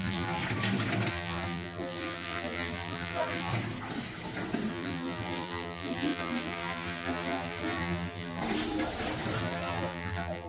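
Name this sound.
water tap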